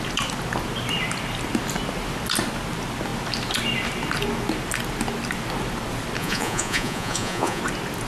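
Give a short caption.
Wet, sticky clicking and crackling of an orange's flesh and membrane being pulled apart by fingers, heard very close up: many small sharp clicks at irregular intervals.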